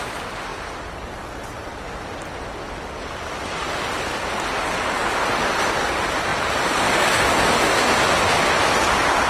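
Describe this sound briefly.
Ocean waves washing onto a shore, swelling and fading several times.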